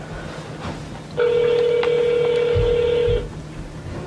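Telephone ringback tone heard through a mobile phone's earpiece: one steady ring about two seconds long, starting a little over a second in, the signal that the number being called is ringing at the other end.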